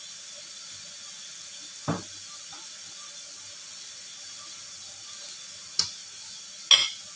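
Steady hiss of a pan of chicken and vegetables simmering in broth on the stove, with three short knocks, likely a utensil or bottle against the pan.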